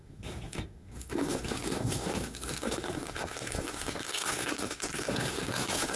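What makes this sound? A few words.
plastic wrap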